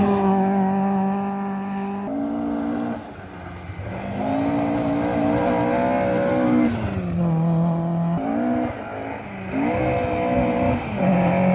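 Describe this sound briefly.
Historic Ford Escort rally cars passing at speed, one after another. Their engines rev hard, with the note climbing and dropping back repeatedly.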